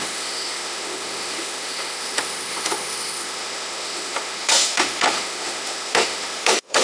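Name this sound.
knocking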